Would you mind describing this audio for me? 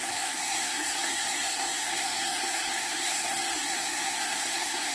Sound effects > Other mechanisms, engines, machines
MACHPump-Samsung Galaxy Smartphone, CU Intex Quick Fill, Start, Run, Stop Nicholas Judy TDC
An Intex Quick Fill pump starting, running and stopping.
intex-quick-fill, Phone-recording, pump, run, start, stop